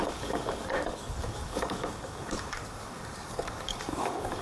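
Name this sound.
switch housing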